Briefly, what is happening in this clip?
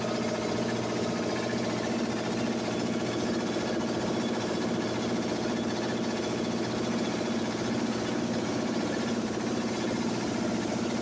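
Posho mill (maize hammer mill) running steadily while grinding maize into flour, a loud, even machine drone with a steady beat.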